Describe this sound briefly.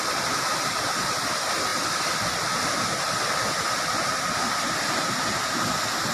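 Small waterfall pouring off a rock ledge into a pool: a steady, unbroken rush of falling water.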